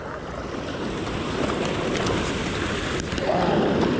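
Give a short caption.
Ocean swell washing and breaking against a rock ledge, with wind buffeting the microphone.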